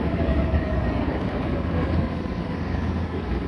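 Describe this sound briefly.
Odakyu 8000 series electric train standing at the platform, its onboard equipment giving a steady low hum, with several faint whines slowly falling in pitch over it.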